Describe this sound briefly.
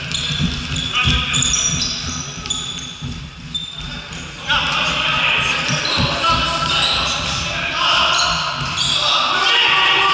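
Indoor futsal game echoing in a large sports hall: the ball thuds off feet and the floor, trainers squeak briefly on the court, and players call and shout across the hall.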